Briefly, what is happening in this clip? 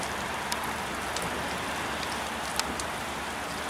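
Steady rain falling.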